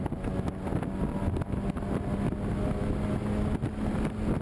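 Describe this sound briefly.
Race car's engine heard from inside its cockpit, running hard at high revs with its pitch easing up and down gently through the corners and a few brief dips, over steady wind and road noise.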